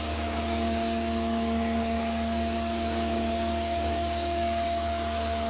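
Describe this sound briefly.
Pressure washer running with a steady motor whine and hum under the hiss of its spray on concrete.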